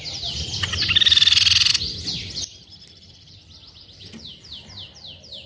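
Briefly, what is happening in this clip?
Crescent-chested babbler (tepus pipi perak) calling.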